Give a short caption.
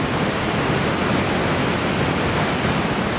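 River in spate rushing through rapids and over a waterfall: a steady, even rush of white water.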